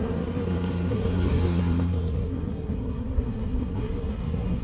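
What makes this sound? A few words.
motorcycle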